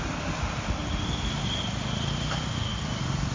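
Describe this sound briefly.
Motorcycle engines and traffic noise heard from a moving motorcycle in city traffic, with a steady low rumble of wind on the microphone.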